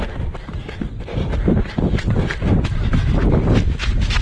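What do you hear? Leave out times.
Running footfalls on a dirt and gravel road, picked up close by a camera carried on a running person, as a fast, uneven stream of crunching steps over a low wind rumble on the microphone.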